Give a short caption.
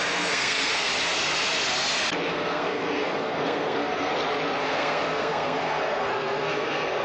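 Racing hydroplane's engine running at full speed as the boat races past on the water.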